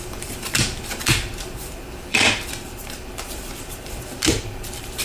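Trading cards and a foil pack being handled: a few soft clicks and taps, the sharpest about two and a half seconds in, against near silence.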